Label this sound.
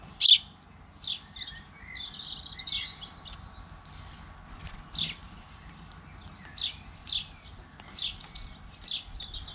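bird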